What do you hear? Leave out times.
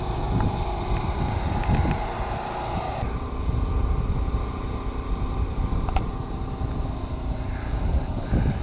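A steady engine-like hum over an uneven low rumble.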